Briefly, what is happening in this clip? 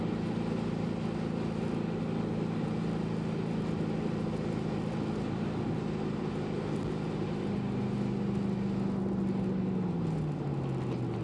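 The swapped-in 5.7-litre LS1 V8 of a 1993 Mazda RX-7, heard from inside the cabin, running loud at a steady engine speed.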